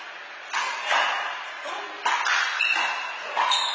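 A handball rally on an indoor court: several sharp smacks of the small rubber ball struck by hand and rebounding off the front wall and floor, each ringing briefly in the large hall.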